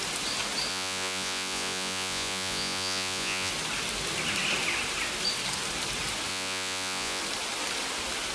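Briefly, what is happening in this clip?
Steady rush of a waterfall's falling water, with short faint bird chirps now and then.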